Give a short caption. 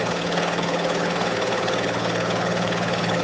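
A steady machine hum made of several fixed tones.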